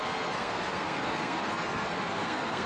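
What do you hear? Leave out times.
Steady rushing of a mountain stream and waterfall tumbling over rocks.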